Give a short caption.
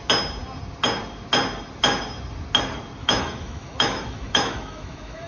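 Hammer blows on steel.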